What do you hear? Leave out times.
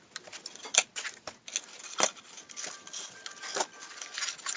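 Handling noise.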